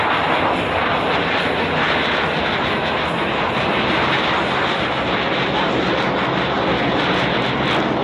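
The twin General Electric F414 turbofan engines of an RAAF F/A-18F Super Hornet are heard as a loud, steady jet rush as the fighter flies past in a display pass. The sound starts abruptly, and a crackle in the exhaust grows stronger over the last few seconds.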